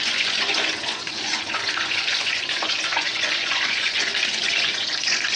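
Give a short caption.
Batter-coated chicken pieces deep-frying in hot oil in a steel kadhai, a steady sizzle, with a handful of short knocks as a metal slotted spoon stirs the pieces and scrapes against the pan.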